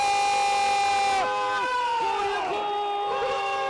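Football TV commentator's drawn-out goal shout: one long cry held on a single high pitch for about a second and a half, dropping off, then a second long held cry near the end.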